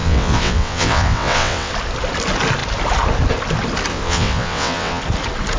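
Wind buffeting the microphone over choppy sea, with waves slapping and splashing irregularly against a small outrigger boat's hull and floats.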